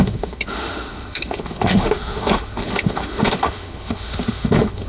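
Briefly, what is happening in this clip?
Bundled electrical and antenna cables being handled and pulled about inside a wooden cupboard: irregular rustles, clicks and knocks.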